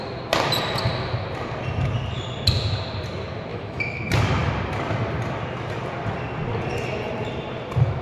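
Badminton doubles rally: sharp racket strikes on the shuttlecock every second or two, with short squeaks of shoes on the court floor between them.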